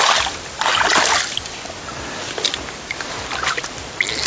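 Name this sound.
water splash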